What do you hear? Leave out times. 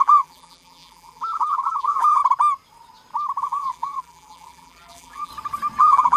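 Zebra dove (perkutut) cooing.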